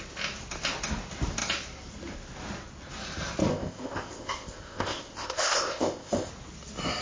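Scattered light clicks and knocks of things being handled off to the side, with one sharper knock about three seconds in, over quiet room tone.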